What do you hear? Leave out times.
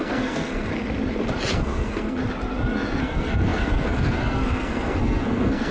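Electric mountain bike ridden fast over a dirt trail: wind rumbling on the handlebar-mounted camera, tyres on loose dirt and the bike rattling.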